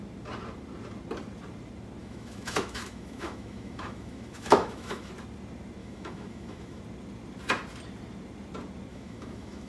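A few sharp knocks of a kitchen knife striking a cutting board as onion and garlic are cut, irregularly spaced, the loudest about halfway through.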